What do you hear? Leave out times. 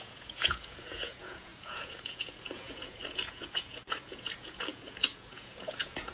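Close-miked eating: wet chewing, mouth smacks and roasted meat being torn from the bone, a steady run of small sharp clicks and crackles.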